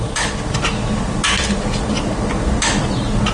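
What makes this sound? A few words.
remote control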